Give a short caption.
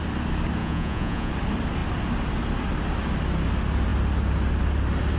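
City street traffic noise: a steady road hum.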